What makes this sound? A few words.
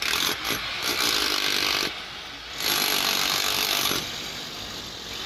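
chipping hammer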